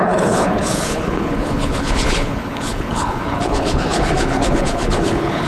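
Chalk writing on a blackboard, heard as a run of short separate strokes as a fraction is written out.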